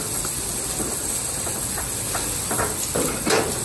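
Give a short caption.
Fish grilling over a fire: a low steady background broken by several sharp pops and clicks.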